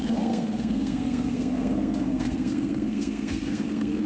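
Yamaha R1 sportbike's inline-four engine running hard while riding, its note holding fairly steady and climbing slightly near the end.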